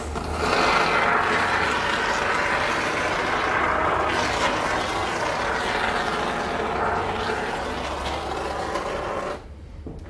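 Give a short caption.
An aerosol can of expanding foam filler hisses through its straw nozzle in three long sprays, with a click in each short break. The last spray is weaker and fades as the can runs empty.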